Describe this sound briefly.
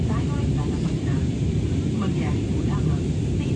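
Steady cabin drone of a jet airliner in flight, engine and airflow noise heard from a window seat during the descent before landing. Faint short sounds sit above the drone, likely passengers' voices.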